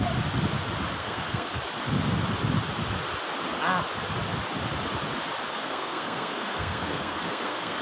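Waterfall rushing steadily, an even roar of falling water with no breaks. A man's voice gives a brief "ah" about three and a half seconds in.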